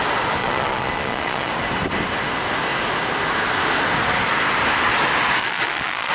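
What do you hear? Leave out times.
Freight train of VTG hopper wagons rolling steadily past at the level crossing, a continuous rumble with wheels knocking over rail joints and a faint steady high squeal.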